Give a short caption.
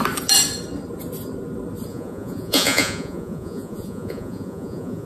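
Scattered light clicks and taps of a vanilla extract bottle and a measuring spoon being handled.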